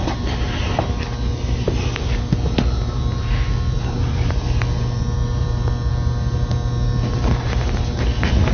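Steady low hum with a faint buzz, broken by scattered soft clicks and taps.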